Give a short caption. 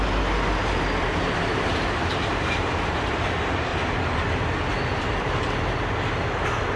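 Freight train's container wagons rolling past with a steady rumble of steel wheels on rail and occasional clicks over rail joints.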